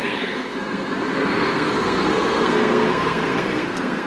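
Steady engine and road noise heard inside the cab of a moving tractor-trailer truck.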